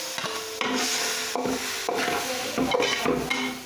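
Metal ladle stirring and scraping fried onions and spices around a steel pot, with repeated ringing clinks of ladle on pot over a steady sizzle as a wet red purée goes into the hot oil.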